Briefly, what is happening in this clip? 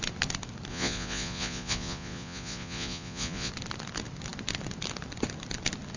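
Wood logs burning in a fireplace, crackling and popping irregularly, with a steady low rumble underneath.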